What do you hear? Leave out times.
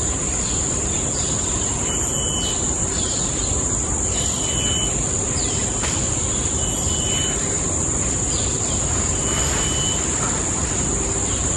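Forest insects droning steadily at a high pitch.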